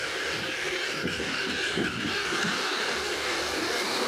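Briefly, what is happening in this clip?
John Deere 5042D tractor's three-cylinder diesel engine running steadily under load while it churns through a flooded paddy field, with muddy water sloshing around the wheels and cultivator.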